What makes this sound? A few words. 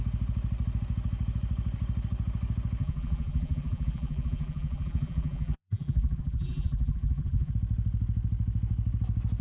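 motorcycle engine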